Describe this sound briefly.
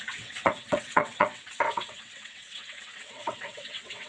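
Katla fish steaks sizzling steadily as they fry in hot oil in a wok. Over it come scattered knocks and scraping from a stone roller working ginger and garlic on a grinding slab.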